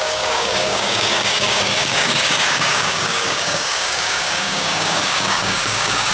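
Märklin H0 model trains running on the layout: a steady rushing, rattling noise of wheels and motors on the track, loudest about one and a half to two and a half seconds in.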